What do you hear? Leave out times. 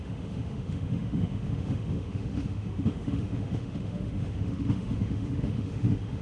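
Passenger train running, heard from its open door or window: a steady rumble of wheels on the track with a few sharp clicks.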